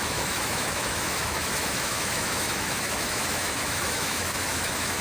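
Water fountain splashing: a steady, even rush of falling water with a low rumble underneath.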